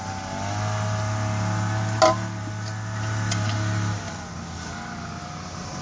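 A steady engine drone with a slightly wavering pitch; its low hum drops away about four seconds in. A sharp knock about two seconds in is the metal camping pot being set down on a wooden board.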